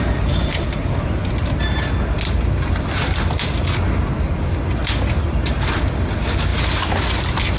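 Paper bags and trash in a plastic bin rustling and crackling as a bird picks through them, with scattered sharp clicks (two sharper ones about three and five seconds in) over a steady low rumble.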